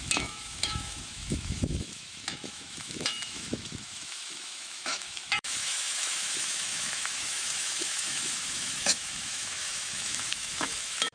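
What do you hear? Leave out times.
Sliced onions frying in a black cooking pot, sizzling steadily while a metal skimmer scrapes and clinks against the pot as they are stirred.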